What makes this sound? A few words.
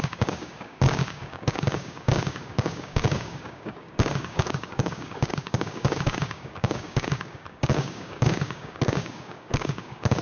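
fireworks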